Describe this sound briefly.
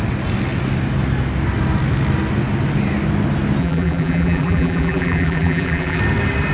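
Container freight train hauled by a GEU-40 diesel-electric locomotive, approaching and passing: a low engine and rail rumble that grows steadily louder.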